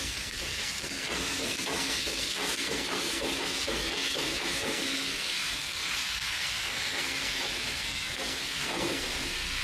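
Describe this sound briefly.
Ground beef sizzling in a cast iron skillet with onion and celery, while a wooden spatula scrapes and knocks in the pan breaking up the meat.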